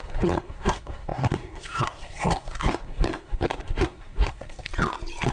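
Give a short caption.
Crushed ice being bitten and chewed close to the microphone.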